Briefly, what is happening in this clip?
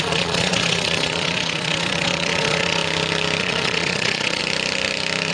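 Yellow Cub Cadet garden tractor's engine running steadily under heavy load as it drags a weight-transfer sled down the track in a stock-class garden tractor pull.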